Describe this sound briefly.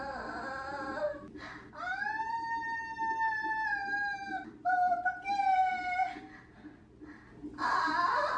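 A woman in labour crying out in pain.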